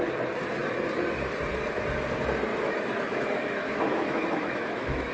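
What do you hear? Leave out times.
O-gauge model trains running on the layout: a steady rolling rumble of metal wheels on the track.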